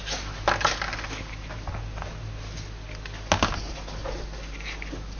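A few faint clicks and taps, the sharpest about three and a half seconds in, over a low steady hum.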